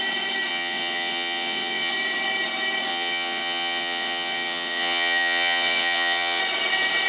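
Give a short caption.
Starter motor of a 5.0-litre BMW M70 V12 cranking the engine steadily on battery power alone, with no fuel or ignition, so the engine turns over without firing while oil pressure builds.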